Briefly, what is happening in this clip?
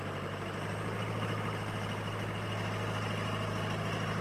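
John Deere 5105M tractor's four-cylinder diesel engine idling.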